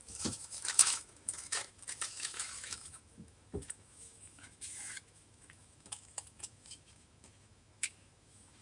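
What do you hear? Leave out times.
Paper and card cutouts being rummaged and sorted by hand in a plastic tray.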